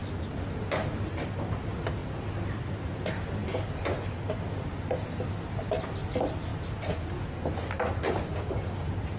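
Wooden chess pieces tapped down on the board and chess-clock buttons pressed: irregular short, sharp clicks a second or so apart, the loudest about seven and a half seconds in, over a steady low hum.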